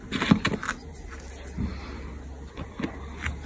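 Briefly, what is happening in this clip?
Small plastic nail-gel pots and their lids clicking and tapping as they are handled on a tabletop.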